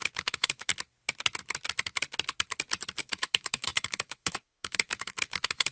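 Rapid typing keystrokes, a quick run of sharp key clicks with a few short pauses, accompanying on-screen text being typed out.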